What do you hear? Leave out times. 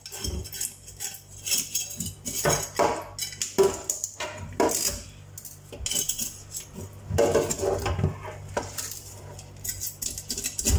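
Knife blade scraping scales off a whole tilapia in a stainless steel sink, with irregular scratchy strokes and clinks of metal against the steel.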